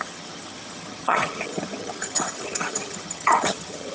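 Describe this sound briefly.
A pug mix making short dog sounds at irregular intervals as it digs and roots in loose soil.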